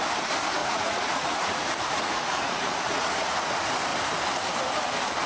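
Loud, steady splashing of a large school of fish thrashing at the surface inside a beach seine net as it is hauled in.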